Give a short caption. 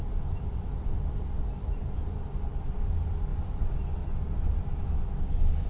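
Steady road and engine rumble inside a car's cabin at highway speed, heavy in the bass, with a faint steady hum over it.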